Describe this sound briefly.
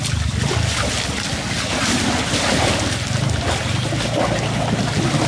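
Muddy water sloshing and splashing faintly as elephant calves wallow in a shallow mud pool, over a low steady hum.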